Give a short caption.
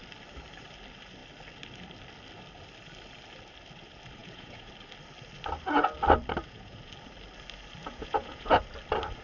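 Underwater recording.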